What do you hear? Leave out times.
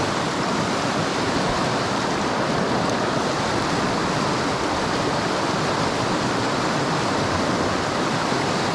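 Fast-flowing creek rushing over rocks and rapids: a steady, even wash of white water with no breaks.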